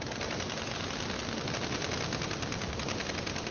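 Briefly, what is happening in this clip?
Sustained rapid automatic rifle fire, several assault rifles shooting at once in a continuous firefight.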